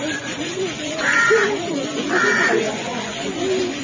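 Water from a hose spraying onto an elephant as it is bathed, under men's voices, with two short harsh calls about a second apart near the middle.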